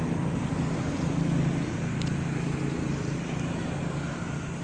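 A steady low engine hum, easing slightly in the second half.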